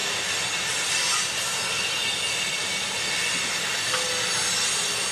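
Freight train of tank cars rolling past, a steady noise of steel wheels on rail with faint squealing tones above it.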